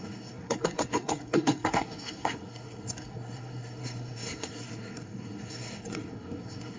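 A quick run of about ten sharp knocks on a turbocharger housing, about seven a second, then one more knock, while the housing is being worked loose from the core.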